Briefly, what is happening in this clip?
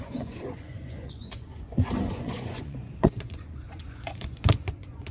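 Clicks and knocks of a wooden spoon and cooking pots being handled.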